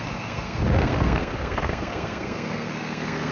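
MWM diesel generator-set engine running steadily with little load on it, the salt-water load bank not yet drawing current. The sound drops back shortly after the start, swells briefly about a second in, then settles to a quieter steady hum.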